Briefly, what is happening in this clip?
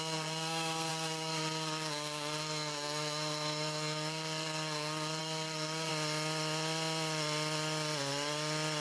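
A Baumr-AG SX82 82cc two-stroke clone chainsaw runs at full throttle as a 36-inch full-chisel bar cuts through a large green hardwood log. The engine note holds steady under load and dips briefly a couple of times.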